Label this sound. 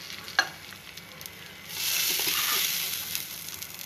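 sizzling oil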